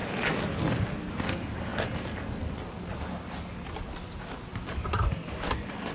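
Wind buffeting a helmet camera's microphone while skating over asphalt, over the low rumble of the inline skate wheels. Scattered sharp clicks of sticks and ball, with one louder knock about five seconds in.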